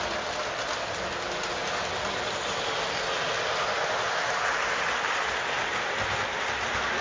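Model train running on the layout: a steady whirring rumble of metal wheels rolling on the track and the locomotive's electric motor.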